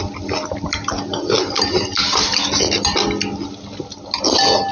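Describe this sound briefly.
Spoons clinking and scraping irregularly against ceramic bowls of thick haleem as two people eat quickly, with chewing, over a faint steady hum.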